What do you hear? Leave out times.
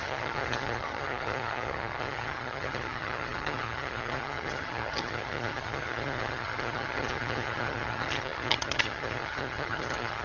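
Heavy rain, a steady rumbling rush, with scattered sharp clicks on top.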